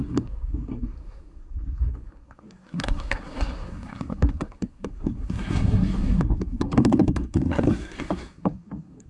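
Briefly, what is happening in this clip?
Water lapping and slapping against the hull of a Hobie fishing kayak, with wind rumbling on the microphone.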